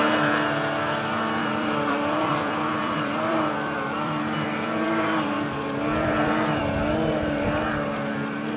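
Arctic Cat M1000 snowmobile's two-stroke twin engine running hard as the sled climbs a snow slope. Its pitch rises and falls in gentle waves with the throttle.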